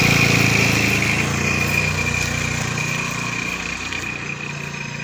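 A Honda motor scooter's engine running as it pulls away and fades steadily into the distance, with a steady high whine under the hum.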